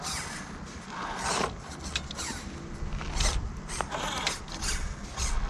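Axial Early Bronco 1.9 scale RC crawler's electric motor and gear drivetrain whirring in short stop-start bursts as it crawls, with scrapes and clicks from the tires and chassis.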